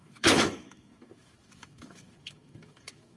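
Parts of a rabbit cage kit being handled: one loud, short clatter about half a second in, then a few light clicks.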